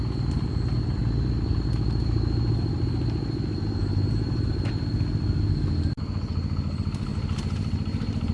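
Small motorcycle engine running steadily under a steady high-pitched whine. The sound breaks off for an instant about six seconds in.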